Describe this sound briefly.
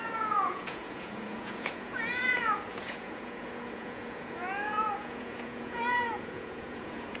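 Tabby cat meowing loudly with a toy mouse in its mouth.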